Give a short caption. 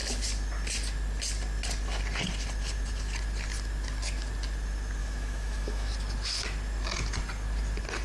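A deck of oracle cards being shuffled by hand: soft, irregular card flicks and taps, scattered throughout.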